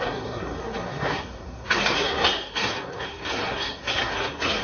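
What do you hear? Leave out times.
Truck-mounted borewell drilling rig running while it drills, a steady mechanical din full of rapid rattling and clanking from the drill string.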